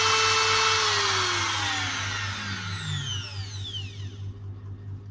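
Bitec SGM 906 V-OS electric die grinder whining at top speed. About a second in, the whine starts falling steadily in pitch and fading as the motor winds down, dying away after about three more seconds.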